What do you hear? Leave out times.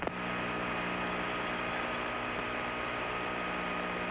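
Steady fan hum with hiss and several fixed tones, as from cabin ventilation fans.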